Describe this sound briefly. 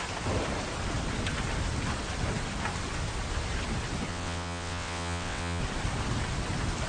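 Heavy rain pouring steadily.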